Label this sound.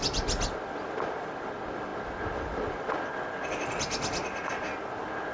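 magpie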